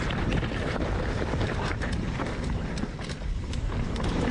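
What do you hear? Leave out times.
Trek Remedy 27.5 full-suspension mountain bike riding a dry dirt trail. Wind noise is on the camera microphone and the tyres run over dirt and loose stones, with a constant run of small clicks and rattles from the bike.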